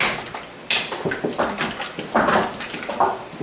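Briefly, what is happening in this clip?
Wet clay being centred and coned up by hand on a spinning potter's wheel: irregular squelches, slaps and splashes of water-slicked hands working the clay.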